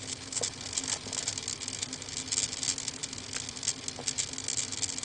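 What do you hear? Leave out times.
Constant crackling hiss with a steady low hum underneath, unchanging throughout: the background noise of a live webcam's microphone.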